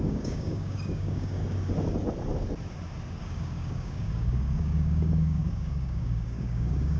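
Mercedes-Benz 1214 truck's diesel engine running as the truck pulls away, a steady low rumble that grows louder about halfway through, with wind on the microphone.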